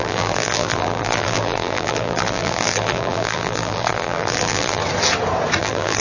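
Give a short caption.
Poker chips clicking against each other as a seated player fingers his stacks: short, sharp clicks at irregular intervals, some in small clusters, over quiet room tone.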